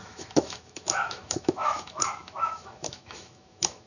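Slime being pressed and kneaded by hand, giving a scatter of small sharp clicks and pops.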